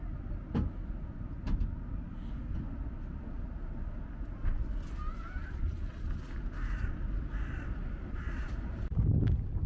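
A crow cawing three or four times in the middle, over a low wind rumble on the microphone that grows louder near the end.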